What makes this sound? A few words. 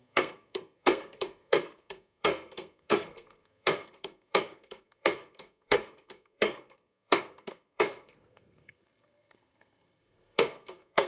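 hammer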